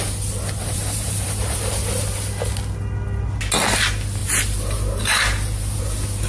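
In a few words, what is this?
clicks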